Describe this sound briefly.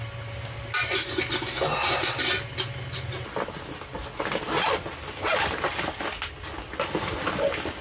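Zipper and nylon rustling in several short bursts as a backpack is opened and a stuff sack pulled out of it.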